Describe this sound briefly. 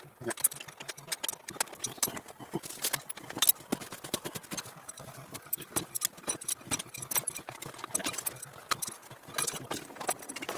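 Hand tools clicking and clinking against the MGB engine's cylinder head during spanner work to take the head off: many short, sharp metal clicks and knocks at an irregular pace.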